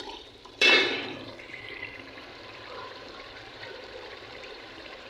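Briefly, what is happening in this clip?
Mutton curry frying in an aluminium pot as a steel ladle stirs it: bursts of sizzling and scraping as the meat is turned, over a low steady sizzle.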